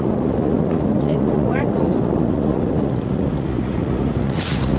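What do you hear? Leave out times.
Steady low rushing of wind buffeting the microphone.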